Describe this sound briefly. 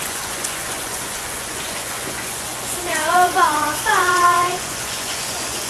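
Steady patter of heavy, wet snow falling and dripping onto leaves, cars and wet pavement. A few brief voices call out over it.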